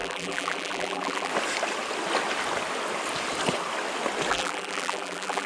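Shallow, rocky trout stream running over a riffle: a steady rush of water, with a few brief ticks close by.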